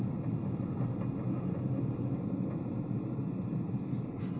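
Car moving slowly, heard from inside the cabin: steady low engine and tyre noise on the road.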